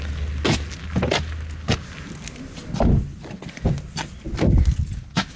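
Footsteps on pavement, then a car's outside door handle is pulled and the door unlatched and opened, with several sharp clunks and clicks; the loudest is a heavy thump about two and a half seconds in.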